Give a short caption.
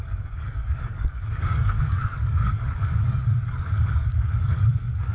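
Strong wind buffeting a GoPro Hero3's microphone.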